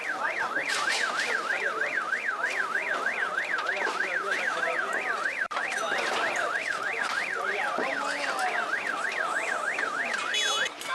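Ambulance siren in a fast yelp, rising and falling about three times a second over background commotion; it stops just before the end.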